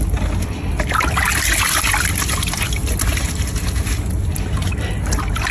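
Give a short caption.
Water dripping and trickling into a plastic tub of washing water as a wet sock is rubbed with a bar of soap over it by hand.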